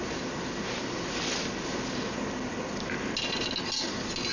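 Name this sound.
fluorescent tube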